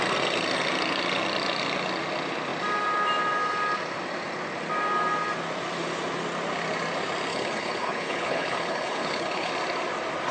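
Steady road-traffic noise from a busy street, with a vehicle horn sounding twice: a honk of about a second some two and a half seconds in, and a shorter one about two seconds later.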